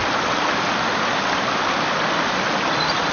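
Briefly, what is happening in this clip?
Shallow stream rushing over stones and pebbles in small rapids: a steady, even babble of running water.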